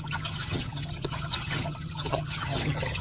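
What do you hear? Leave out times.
Water swirling and trickling in a plastic gold pan as the sediment is washed down, with small splashes.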